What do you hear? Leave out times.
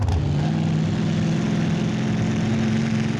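Supercharged engine of a super modified four-wheel-drive pulling truck at full throttle under load, its pitch climbing.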